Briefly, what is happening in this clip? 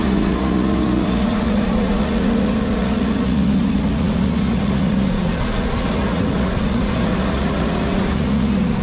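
Renault 5 Turbo 2's mid-mounted turbocharged four-cylinder engine at racing speed, heard from inside the cockpit.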